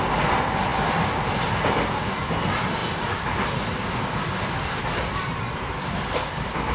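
Metro train running through a tunnel, heard from inside the car: a steady rumble of wheels on rails with a few faint clicks from the track. It gets gradually a little quieter.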